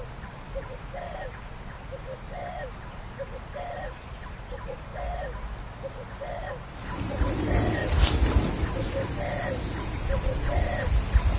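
White-breasted waterhen (ruak-ruak) calling faintly, a short two-part note repeated evenly about once every three quarters of a second. About six and a half seconds in, a louder background hiss and a steady high-pitched whine come in.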